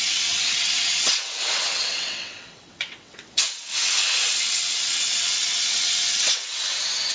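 Compressed shop air hissing loudly through a leak-down tester into cylinder four of a turbo Mazda Miata engine, in two long blasts, each starting with a sharp click. The air is leaking past into the cooling system and pushing coolant out of the radiator, the sign of a blown head gasket or a cracked cylinder head.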